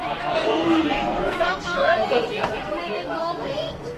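Several people talking over one another close to the microphone: spectator chatter.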